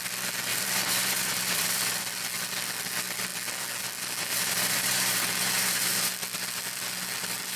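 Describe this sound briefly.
Wire-feed welder arc running continuously on steel at about 100 amps: a steady sizzling crackle like bacon frying over a low hum, the sound of a well-set arc.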